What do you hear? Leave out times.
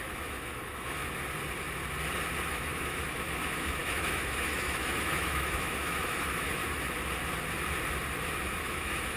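Wind rushing and buffeting over the microphone into a strong headwind, over the steady roll of longboard wheels on asphalt.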